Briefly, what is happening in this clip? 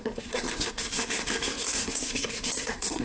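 Scratching and rubbing at the printed paint on a plastic yogurt bucket: a quick, irregular run of short scratchy strokes.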